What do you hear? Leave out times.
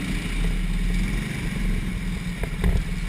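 A go-kart engine running beneath the onboard camera, revving up as the kart pulls away and carrying on steadily as it laps the track.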